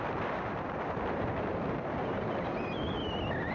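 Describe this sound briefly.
Strong hurricane wind buffeting the microphone over heavy surf breaking and washing up the beach.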